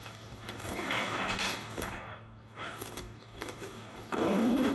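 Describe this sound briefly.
Ballistic nylon tote bag being handled: its fabric rustles and scrapes in irregular bursts, with a few sharp clicks.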